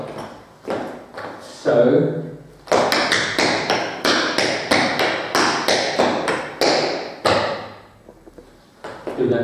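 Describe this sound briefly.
Metal-plated tap shoes striking a hard tiled floor in quick rhythmic tap strikes as a dancer works through the Suzie Q step: heel shuffle, drop, tap step.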